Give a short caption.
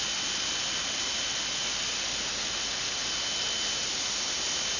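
Cat D10 bulldozer's AFFF foam fire suppression system discharging, its nozzles spraying with a steady hiss into the engine bay, engine shut down by the system. A thin steady high tone runs along with it.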